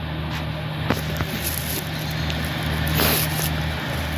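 Class 143 Pacer diesel railbus approaching at low speed, its diesel engine giving a steady low drone. A sharp click comes about a second in, and a brief hiss a little after three seconds.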